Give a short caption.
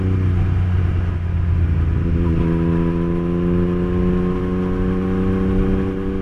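2021 Yamaha MT-09's 890 cc inline-three running through an un-baffled Akrapovic carbon full-system exhaust, riding in traffic.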